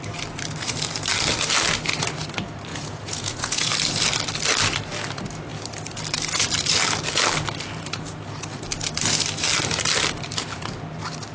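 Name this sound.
trading cards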